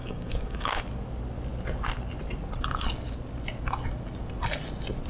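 Close-up biting and chewing of a dry pizza crust topped with beef, no sauce or cheese: scattered short crisp crunches between quieter chewing, the clearest about half a second in.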